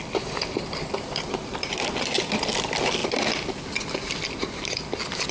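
Close-up clicks, ticks and crinkles of a small plastic sauce container being handled and opened, with a louder crackle about three and a half seconds in, over quiet chewing.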